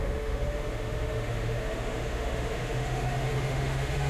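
Defective GeForce GTX 1080 graphics card mining under load, extremely loud: a steady rush of fan noise over a low hum, with a whine that climbs slowly in pitch and levels off near the end.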